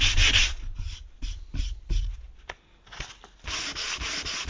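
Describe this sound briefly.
Hand sanding block with sandpaper rubbing back and forth over the bare wood of a stripped wooden base.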